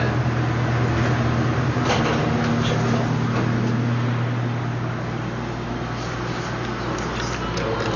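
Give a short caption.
Dover dry-type hydraulic elevator's pump motor running with a steady low hum while the car rises, with a few clicks along the way.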